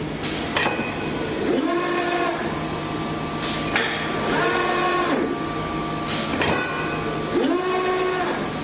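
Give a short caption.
Industrial robot arm's servo drives whining as the arm moves.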